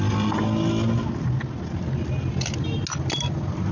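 A cluster of sharp metallic clinks, about two and a half to three and a half seconds in, as metal parts are handled in an open engine crankcase. Before them, a low hum fades out within the first second or so.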